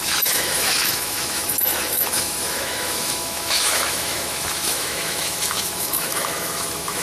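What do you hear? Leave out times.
Briards moving through deep snow and spruce underbrush.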